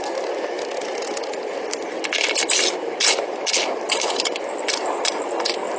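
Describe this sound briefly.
A wooden stick poking and scraping through loose potting soil in a plastic bonsai pot, working the soil in around a ficus's roots.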